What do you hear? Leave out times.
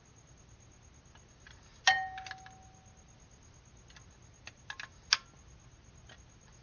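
Metal tools clinking and knocking against a brake caliper while its pistons are being pushed back.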